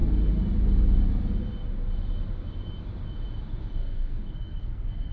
National Formosa University, Taiwan - Playing baseball
Playing baseball
Binaural recordings
Sony PCM D100+ Soundman OKM II
Huwei Township, Yunlin County, Taiwan